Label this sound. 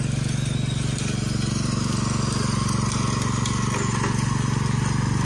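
lawn mower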